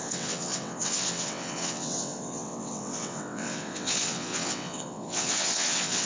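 Hand digging and crumbling through loose, dry soil to pull out turmeric rhizomes: soil and roots rustling and crunching in uneven bursts, loudest about five and a half seconds in.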